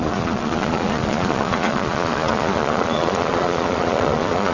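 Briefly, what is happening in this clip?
Small ride-on park train running steadily along its track, heard from aboard a passenger car: a continuous rumble and rattle of the wheels and cars, with a steady hum.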